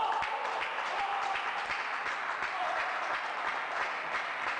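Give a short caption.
Audience applauding, many hands clapping steadily at table tennis.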